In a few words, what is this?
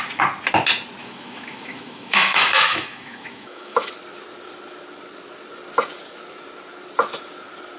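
knife chopping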